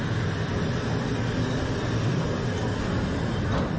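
Ore-car train of a dark-ride mine train rolling along its track, a steady rumble of wheels on rails.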